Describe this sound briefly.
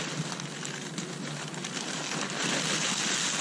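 Plastic bag rustling and crinkling in irregular bursts as it is handled and packed, with a few sharp clicks among the rustles.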